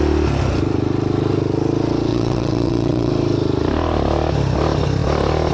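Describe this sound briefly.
A small off-road vehicle engine running loudly throughout.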